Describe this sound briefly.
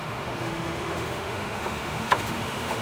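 Mitsubishi FBP30K battery-electric forklift driving on wet asphalt.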